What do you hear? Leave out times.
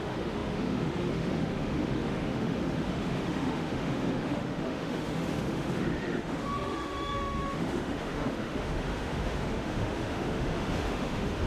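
Steady rush of wind on the microphone and breaking surf, mixed with the running of a Mystic center-console's triple Mercury 350 hp outboards and the spray thrown off its hull at speed.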